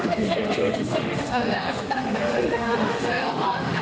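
Many people talking at once in small groups around tables, a steady hubbub of overlapping conversation in which no single voice stands out.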